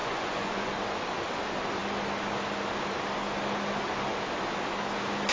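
Steady, fairly loud rushing hiss with a faint low hum under it. Near the end comes a short, sharp burst of hiss, the loudest sound, fading within about half a second.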